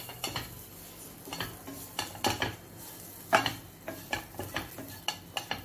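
Wooden spatula stirring and scraping dry instant oats and chopped vegetables around a nonstick frying pan, in irregular strokes about two a second, the loudest about three and a half seconds in, as the oats are roasted with the vegetables.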